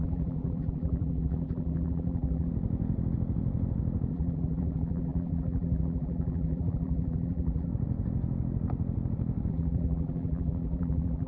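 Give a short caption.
Motorcycle engine running steadily at low, unchanging revs, heard from the rider's seat.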